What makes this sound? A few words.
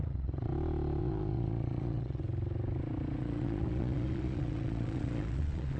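motorcycle engine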